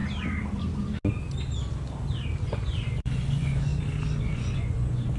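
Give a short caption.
Small birds chirping, with a low steady hum underneath.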